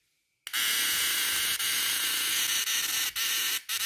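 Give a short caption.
A cicada held in the hand giving its harsh, high, rattling buzz, the distress call of a cicada that has been caught. The buzz stops dead and starts again many times.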